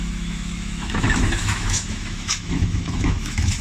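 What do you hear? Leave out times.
Dennis Elite 6 refuse truck running with a steady low hum while plastic wheelie bins are rolled up and emptied by its Terberg OmniDEL bin lift, with repeated knocks and clatters of bins and lids.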